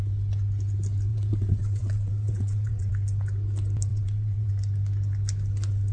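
A chipmunk gnawing and cracking seed hulls in its mouth: quick, irregular small clicks, with one sharper crack a little under one and a half seconds in, over a steady low hum.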